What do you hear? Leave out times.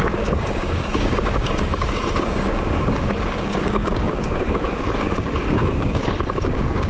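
Electric mountain bike clattering down a rocky track: tyres running over loose rock and the bike's frame and chain clanging with each jolt, in a constant stream of knocks. Heavy wind rumble on the microphone throughout.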